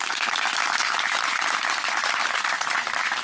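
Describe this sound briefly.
A seated crowd applauding, many hands clapping fast.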